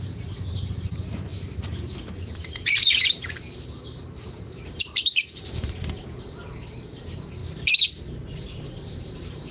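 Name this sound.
lovebird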